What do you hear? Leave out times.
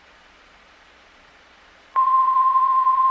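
Emergency Alert System SAME header on NOAA Weather Radio.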